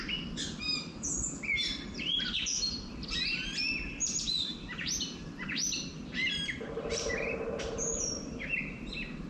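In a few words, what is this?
bird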